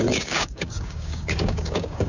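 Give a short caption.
People getting out of a stopped car with its engine still running: a string of sharp clicks and knocks from the doors and from handling, over the low steady hum of the engine.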